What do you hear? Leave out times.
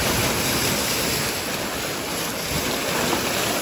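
Surf breaking and washing over dark volcanic rocks at the shoreline, a continuous rush of white water.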